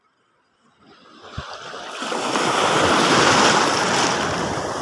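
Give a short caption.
A sea wave washing up around a wading angler.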